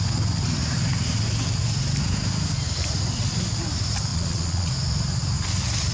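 A steady high insect drone, with a low rumble underneath and a few faint clicks.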